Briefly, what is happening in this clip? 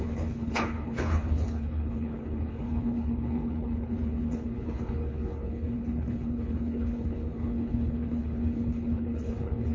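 Schindler hydraulic elevator's pump motor humming steadily over a low rumble as the car rises, heard from inside the cab.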